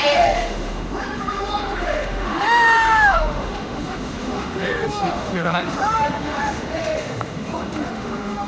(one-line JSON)
{"title": "Reading, Reading, Reading, UK - Reading People's March for Climate", "date": "2015-11-28 12:20:00", "description": "The chants and conversations of a march through Reading's town centre passes Starbucks on Kings Street. 'Reading People's March for Climate' has been organised to \"encourage leaders at the Paris summit COP21 to reach courageous and binding decisions on Climate Change\". Recorded on the built-in microphones on a Tascam DR-05.", "latitude": "51.46", "longitude": "-0.97", "altitude": "45", "timezone": "Europe/London"}